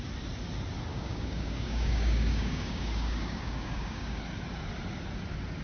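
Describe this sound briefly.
Road traffic passing on a snowy street.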